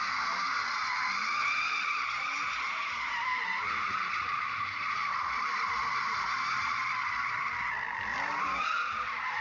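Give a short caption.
BMW E34 535i drifting in circles, its tyres squealing continuously with a wavering pitch, while the M30B35 straight-six revs up and down underneath.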